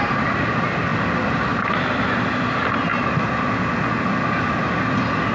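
Soccer field ambience: a steady low rumble and hiss, with a few brief sharp knocks about two and three seconds in, such as the ball being kicked.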